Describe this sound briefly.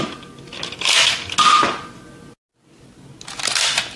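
Nerf Accustrike Quadrant dart blaster being primed and fired over and over.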